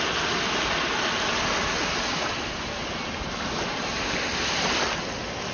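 Small waves washing up and lapping on a sandy beach, a steady wash of surf, with wind buffeting the phone's microphone and a few low thumps near the end.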